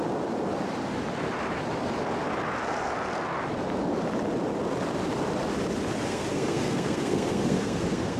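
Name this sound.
wind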